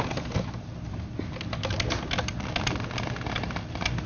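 An irregular run of quick clicks and taps, several a second, starting just after the beginning.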